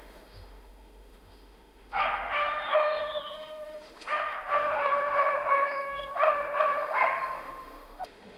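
West Siberian laikas barking at bay on moose, the sign that the dogs have found and are holding the animals. The barking comes in quick runs, starting about two seconds in, in three or four bouts, and dies away near the end.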